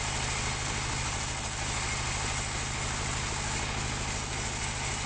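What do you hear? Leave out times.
Engine-driven portable bandsaw mill running steadily while its blade rips a teak log lengthwise, a high hiss over the engine's low hum.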